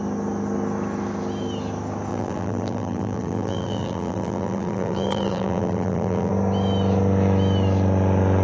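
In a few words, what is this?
vehicle engine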